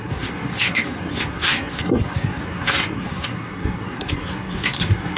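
A run of short rustling, scraping sounds close to the microphone, roughly one or two a second at an uneven pace.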